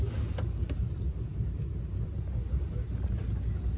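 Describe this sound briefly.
Steady low rumble of an NJ Transit Multilevel passenger coach rolling along the rails, heard from inside the cabin.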